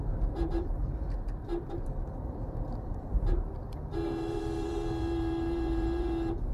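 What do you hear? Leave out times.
Vehicle horn sounding over steady road and engine rumble heard from inside a moving car: a few short toots.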